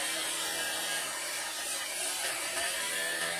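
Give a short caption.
A Dong Cheng angle grinder's cut-off disc cutting steadily through a rusty steel box-section beam: a continuous hiss from the disc in the metal over the whine of the grinder's motor.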